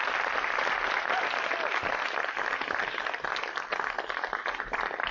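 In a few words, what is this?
audience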